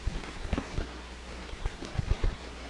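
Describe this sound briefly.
Surface noise of an old 16mm optical film sound track between narration: a steady hiss and low hum, with irregular crackles and pops from dirt and wear on the track.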